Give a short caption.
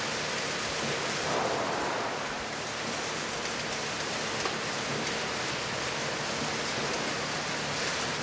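Flexicon flexible screw conveyor and live-bottom hopper auger running and moving granular product: a steady rushing hiss with a faint hum.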